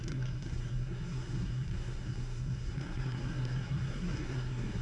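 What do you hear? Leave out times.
Off-road vehicle engine running steadily.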